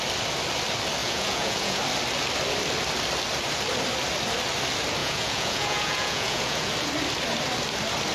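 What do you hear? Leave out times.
Heavy rain pouring steadily onto a street and parked cars, an even hiss.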